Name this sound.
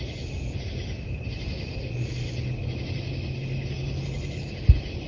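insects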